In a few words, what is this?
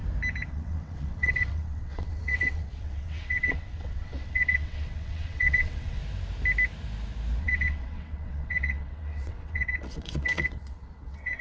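reverse beeper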